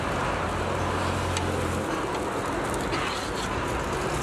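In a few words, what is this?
traffic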